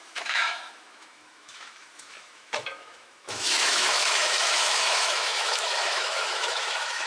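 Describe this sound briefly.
Maple sap poured from a bucket into a steam-table pan on a drum evaporator.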